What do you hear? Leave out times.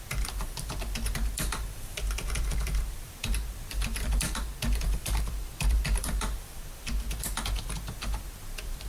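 Logitech K400 non-mechanical keyboard being typed on steadily at a slow pace.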